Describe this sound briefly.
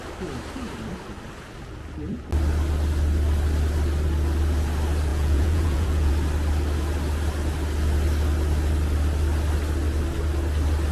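Tour boat under way.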